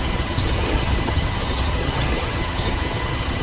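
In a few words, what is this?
computer mouse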